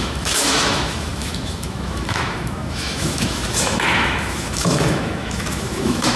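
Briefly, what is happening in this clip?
Cardboard boxes being handled and opened.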